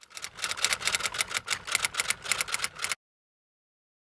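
Typewriter keys clacking in a fast, uneven run of about eight strikes a second for some three seconds, then stopping abruptly.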